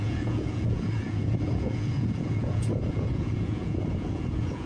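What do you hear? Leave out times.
A bus's engine runs steadily, heard from the rear seat inside the bus, with a constant hum and cabin rattle.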